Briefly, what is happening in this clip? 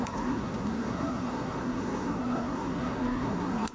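Steady machine hum.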